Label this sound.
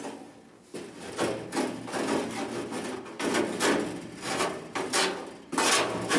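hand scraping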